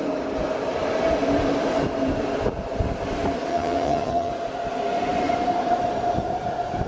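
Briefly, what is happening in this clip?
Passenger train hauled by a Siemens Vectron electric locomotive passing close alongside on the next track.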